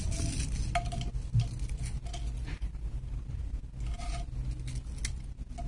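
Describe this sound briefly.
Light scattered scraping, tapping and crackling as fingers pick at burnt, charred snack puffs on a glazed clay plate, with a couple of sharper clicks. A low steady hum sits underneath.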